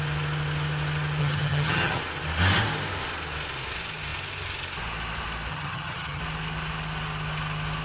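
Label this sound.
bulldozer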